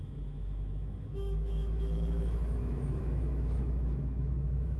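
Road traffic: a motor vehicle's engine rumble, growing louder about one and a half seconds in as it passes.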